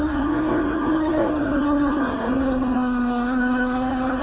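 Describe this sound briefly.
Honda CBR600RR inline-four engine running at high revs under race riding.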